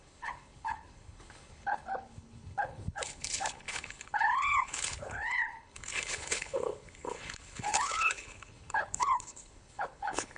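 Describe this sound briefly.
Kitten mewing over and over in short, high calls, each rising and falling in pitch, sometimes two or three in quick succession.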